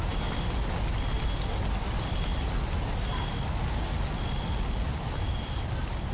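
Crickets trilling high and steadily, with a chirp about once a second, over an even hiss of rain and a low thunder rumble dying away. The whole mix slowly grows quieter.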